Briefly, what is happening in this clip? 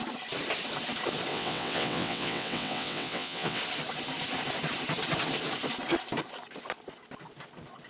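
Metal stove parts clattering and scraping against a stainless steel sink as they are scrubbed.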